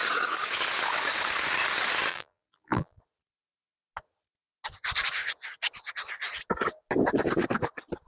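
Air-powered upholstery spray gun hissing steadily for about two and a half seconds as it sprays contact adhesive onto a sheet of foam. From about four and a half seconds in there is rubbing, then a quick run of scissor cuts through the glued foam backing.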